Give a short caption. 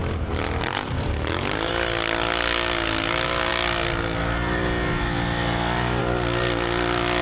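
The Rotax V-twin of a 2015 Can-Am Renegade 1000 ATV with dual HMF slip-on exhausts, held at high revs for long stretches while the tires spin through deep snow.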